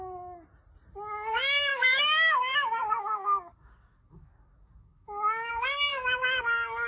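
Cat yowling: three long, wavering, drawn-out calls with short pauses between, the first two sliding down in pitch as they end.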